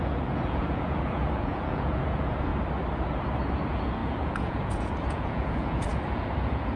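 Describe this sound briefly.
Steady outdoor background noise.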